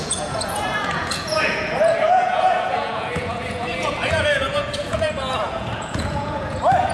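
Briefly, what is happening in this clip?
People calling out during an indoor basketball game, with a basketball bouncing on the wooden court, in a large, echoing sports hall.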